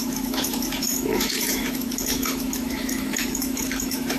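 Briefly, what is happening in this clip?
Light metallic clicks and scrapes of a key being worked against a giant Foster's beer can to puncture it for shotgunning, over a steady low hum.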